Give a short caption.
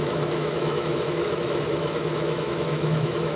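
Metalworking machine tools running steadily, a continuous mechanical hum that holds the same level throughout.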